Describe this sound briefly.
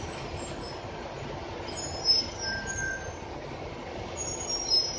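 Ride noise inside a moving RTS city bus: a steady low rumble.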